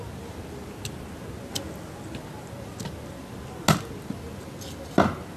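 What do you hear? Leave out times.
Meat cleaver chopping pork on a wooden chopping block: four sharp chops in two pairs, with a few light knocks between them.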